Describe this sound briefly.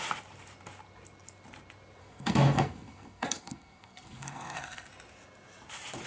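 Stampin' Up! Envelope Punch Board in use.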